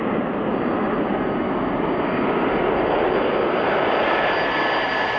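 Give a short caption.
Twin rear-mounted turbofan engines of a business jet at takeoff power during the takeoff roll and liftoff. The jet noise is loud and steady.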